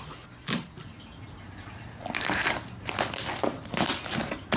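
A large lump of fluffy PVA-glue-and-borax slime being kneaded and pressed by hand, giving sticky squelching clicks and crackles, a few at first, then thicker and faster from about two seconds in.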